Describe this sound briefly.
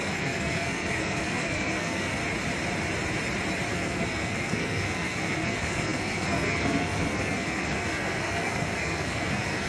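ZJ-2500 container sterilizing machine running with its chain conveyor: a steady, even mechanical noise that does not change.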